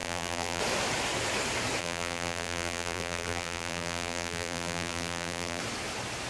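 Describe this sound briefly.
Shallow creek running over rocks.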